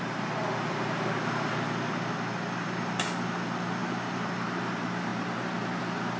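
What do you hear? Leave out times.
Steady mechanical hum of kitchen machinery.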